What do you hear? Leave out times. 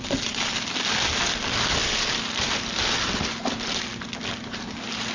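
Clear plastic bag crinkling and rustling as hands pull it around a boxed battery.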